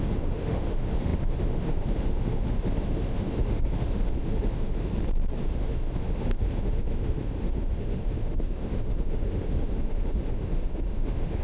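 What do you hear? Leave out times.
Motorcycle riding at steady highway speed: wind rushing and buffeting on the rider's microphone over the engine's running drone.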